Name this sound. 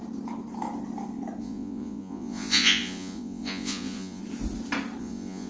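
clicker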